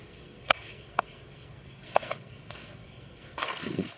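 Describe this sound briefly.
Kitchen knife chopping on a wooden cutting board: scattered single knocks.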